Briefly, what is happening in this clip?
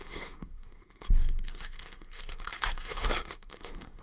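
Plastic wrapper of a basketball trading-card pack being torn and crinkled by hand in quick, irregular crackles.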